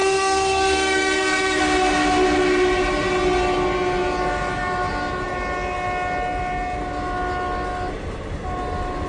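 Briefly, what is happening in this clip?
Locomotive horn sounding two long blasts.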